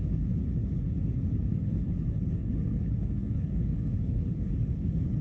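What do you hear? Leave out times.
Steady cabin roar of a jet airliner in flight, engine noise and rushing air heard from a window seat, during the descent on approach to landing.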